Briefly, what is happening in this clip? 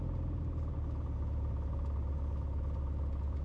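Carbon Cub FX-3's piston engine and propeller heard from the cockpit, running at low power.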